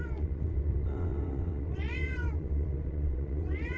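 Three meows about two seconds apart, each rising then falling in pitch, over the low rumble of the car inside its cabin.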